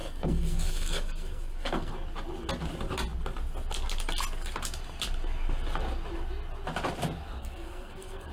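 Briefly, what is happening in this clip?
Trading-card box and packaging handled and opened by hand: rustling and crinkling, with scattered light clicks and taps.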